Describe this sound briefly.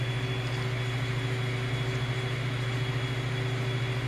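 Steady hum and whir of a disassembled DLP projector running: its cooling fans and spinning color wheel, with a faint high-pitched tone over it.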